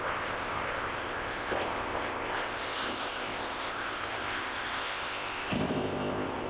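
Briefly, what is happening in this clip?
Ice-rink sound of a pickup hockey game: a steady scraping hiss of skates on the ice with a few sharp knocks of sticks and puck.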